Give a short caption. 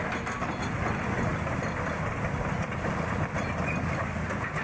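Hitachi hydraulic crawler excavator running as its boom and bucket are worked, a steady engine hum under a rough crackling noise.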